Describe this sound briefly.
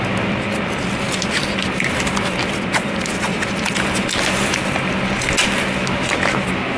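Scattered small clicks and rustles of hands handling a braided rubber oil-cooler hose and a roll of masking tape, over a steady low hum.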